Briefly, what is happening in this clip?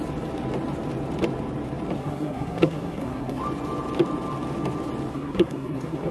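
Car driving on a wet road, heard from inside.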